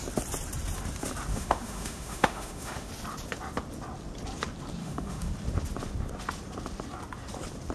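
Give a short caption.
A Rocky Mountain Horse's hooves stepping onto and across a large boulder: irregular knocks and clops of hoof on rock, spread through the whole stretch.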